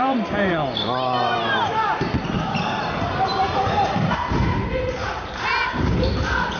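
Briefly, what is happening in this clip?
A basketball being dribbled on a hardwood gym floor, with voices from players and spectators echoing in the gym.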